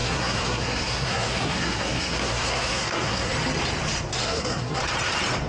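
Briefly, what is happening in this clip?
Steady rush of water and machinery in a commercial dish pit, with stainless steel cutlery clinking as it is handled and sorted into a rack.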